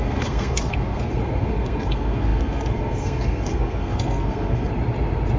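Steady low rumble inside a car cabin, with a sip of iced coffee through a straw near the start and a few faint clicks.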